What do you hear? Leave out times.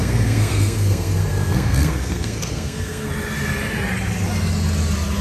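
A big group of snowmobiles passing one after another on the trail.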